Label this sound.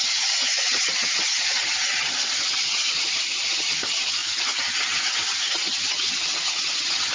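frying food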